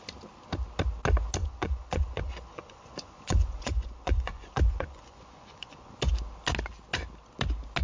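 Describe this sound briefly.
Small hand hatchet chopping a wooden spatula blank against a log chopping block.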